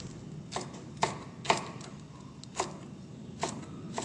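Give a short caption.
Kitchen knife chopping bitter gourd (ampalaya) on a plastic cutting board.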